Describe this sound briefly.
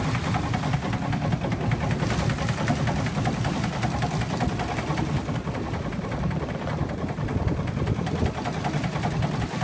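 Boat engine running steadily, with a fast, even low beat.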